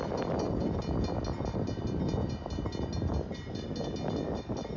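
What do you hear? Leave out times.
Cars passing a grade crossing while the crossing bell rings.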